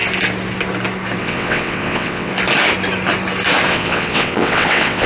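Brown paper gift wrapping being picked at and torn by hand: scattered rustles and crinkles, the loudest about two and a half seconds in.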